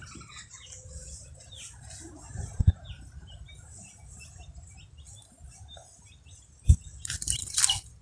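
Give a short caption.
A cow stripping gliricidia leaves off a branch and chewing them: crackling and tearing of the foliage.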